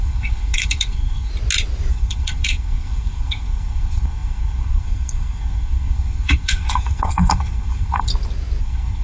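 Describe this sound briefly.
Socket ratchet clicking and metal tools clinking in scattered bursts as bolts on a car's fuel filter are worked loose.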